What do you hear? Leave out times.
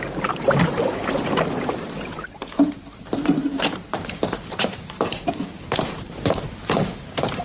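Footsteps and irregular wooden knocks and thuds as workers carry and set down wooden tubs.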